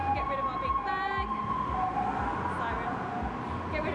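A woman talking, over a steady high tone and a low rumble of traffic.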